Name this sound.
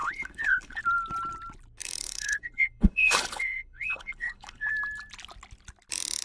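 whistling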